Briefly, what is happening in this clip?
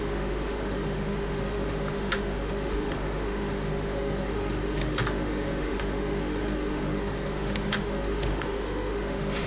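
Sparse, irregular clicks of a computer keyboard and mouse over a steady low hum.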